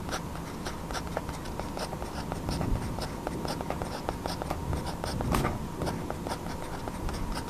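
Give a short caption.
Fountain pen nib scratching across journal paper in continuous handwriting, a quick run of fine strokes with a few sharper ticks as the nib meets or leaves the page.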